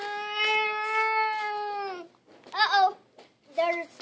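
A young boy's voice holding one long, steady note, a make-believe plane engine sound, which stops a little over two seconds in. A couple of short vocal sounds that swoop up and down in pitch follow near the end.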